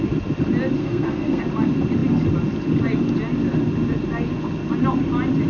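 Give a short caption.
Indistinct murmur of many audience members talking at once, short overlapping fragments of voices over a steady low room hum, with a faint steady high whine.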